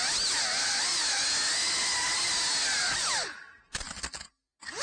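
FPV drone's brushless motors and propellers whining, the pitch sliding up and down with the throttle. A little over halfway through, the sound falls away, stutters and cuts out briefly, then the motors spool back up with a rising whine.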